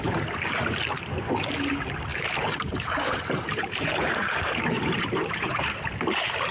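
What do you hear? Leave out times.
Sea water splashing and slapping against the hull of a wooden outrigger boat, a steady dense wash with many irregular splashes.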